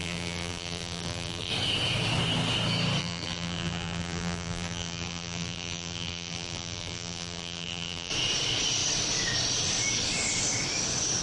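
Swiftlets twittering: high, thin chirping calls that come and go in patches, over a low steady hum.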